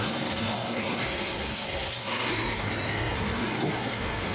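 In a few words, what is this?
table saw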